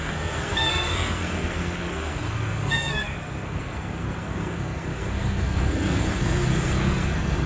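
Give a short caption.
Kittens mewing.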